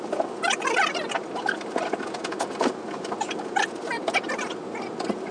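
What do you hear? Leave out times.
Scattered light knocks, clicks and squeaks of hands and tools working on a grand piano from underneath.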